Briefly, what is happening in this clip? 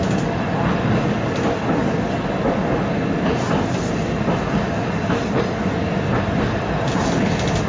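Toyohashi Railway 780-series tram running on street track, heard from inside the car: a steady running rumble with scattered wheel and rail-joint clicks.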